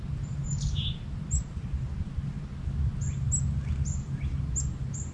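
Small birds chirping: short, very high notes that each drop quickly in pitch, about nine of them, over a low steady hum.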